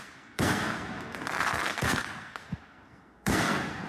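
Aerial firework shells bursting overhead: a sharp bang about half a second in, a spell of dense crackling, a few small pops, then a second sharp bang near the end.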